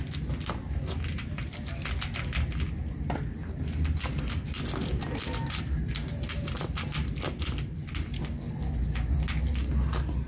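A dog eating dry kibble from a plastic bowl: a quick, irregular run of crunches and clicks, over a steady low rumble.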